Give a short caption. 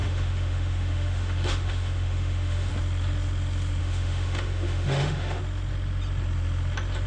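Compact excavator's diesel engine running steadily while it digs, with scattered metallic clanks and knocks from the bucket and boom as it scoops and dumps dirt.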